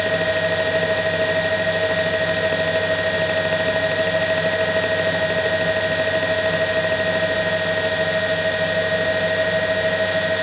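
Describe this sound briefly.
News helicopter's turbine engine and rotors running, a steady, unchanging drone with a constant whine over it.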